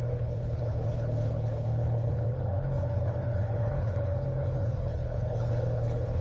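Side-by-side UTV engine running at a steady pace along a dirt trail, heard loud and close from on board the vehicle.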